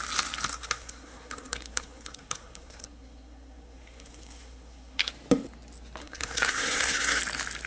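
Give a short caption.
A metal rod stirring thick sugar syrup and food colouring in a paper cup: three bouts of scraping and sticky squelching, with a few sharp knocks in between.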